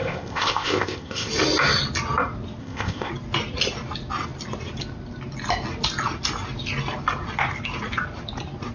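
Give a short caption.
Eating sounds.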